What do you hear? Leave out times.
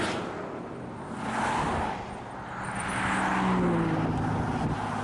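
Police car siren wailing, sweeping up and down over and over.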